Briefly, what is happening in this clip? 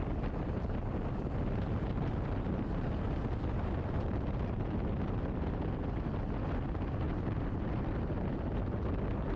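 Steady wind rushing over the microphone of a moving Honda CB500X motorcycle, with its parallel-twin engine running underneath at an even pace.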